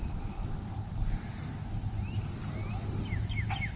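A faint, steady high-pitched insect chorus. Near the end, a bird calls a quick run of short falling whistled notes, about four a second.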